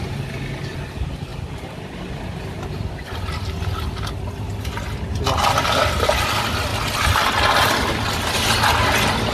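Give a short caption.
Street traffic, vehicles passing one after another, each swelling and fading.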